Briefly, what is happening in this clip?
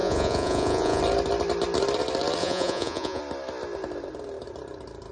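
Nissan 90 outboard motor running on full choke in a cold start after sitting two years. The revs climb and dip.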